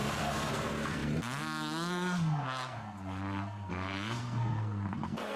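Rally car engine under hard throttle with tyre and road noise. About a second in, the engine note climbs and drops several times as the car is revved and lifted through the corner. It stops abruptly near the end.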